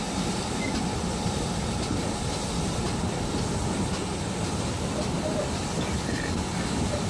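Heritage passenger train behind a GWR 56xx class 0-6-2 tank locomotive running along the line, heard from an open carriage window. The wheels and coaches make a steady, even rumble, with a few faint clicks from the track.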